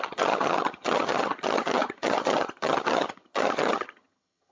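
Rapid string of 9 mm pistol shots from a Glock 19X firing full metal jacket rounds in quick succession while the shooter moves. The firing stops about four seconds in.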